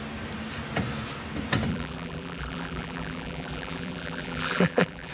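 A splined VW axle shaft being worked in its wheel bearing housing, giving a few short metallic scrapes and two quick falling squeaks near the end, over a steady low hum. The bearing's grease has gone hard as a rock.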